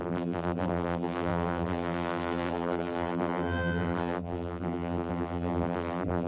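Steady rushing noise of a snow tube sliding fast down a groomed snow run, with wind buffeting the microphone. A thin, slightly rising whine sounds for about two seconds in the middle and cuts off suddenly.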